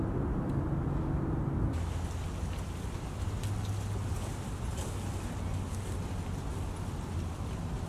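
Dry autumn leaves rustling in the treetops, an even hiss full of small crisp ticks. A low steady hum sounds under it for about the first two seconds, then stops.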